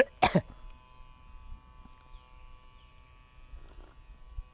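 Two short breathy throat sounds from the storyteller at the very start, then a faint steady electrical hum with several thin high whining tones.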